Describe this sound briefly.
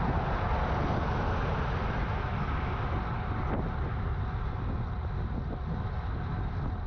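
Steady wind rush on a bike-mounted action camera's microphone, mixed with bicycle tyres rolling on asphalt while riding. The rush slowly eases.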